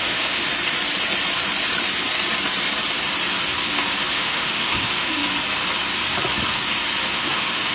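Chicken frying in a pan of oil: a steady, even sizzle.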